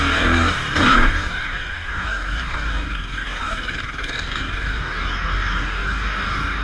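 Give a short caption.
Motocross bike engine running steadily while riding, with heavy wind rumble on the helmet-mounted microphone.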